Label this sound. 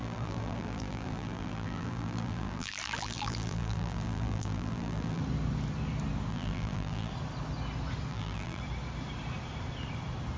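water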